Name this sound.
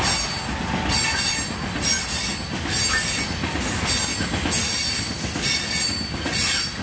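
train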